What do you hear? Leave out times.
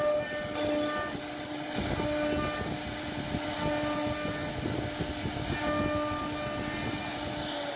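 CNC router spindle whining steadily as a small carving bit cuts grooves into a solid wood panel.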